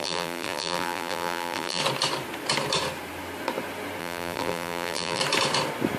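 Typing on a MacBook Pro laptop keyboard: short runs of key clicks with pauses between, and a longer pause a little past the middle.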